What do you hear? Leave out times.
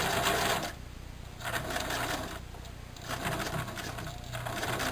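Domestic sewing machine stitching a seam through terry towelling, running in about four short runs of rapid needle strokes with brief stops between them.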